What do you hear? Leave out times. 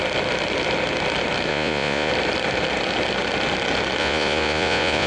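Buell 1125R's V-twin engine running steadily while riding at road speed, mixed with a constant rush of wind and road noise, heard from a camera mounted on the moving motorcycle.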